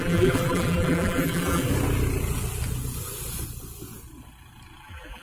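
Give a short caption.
A heavily loaded Mahindra Bolero pickup's diesel engine running as the truck pulls closer.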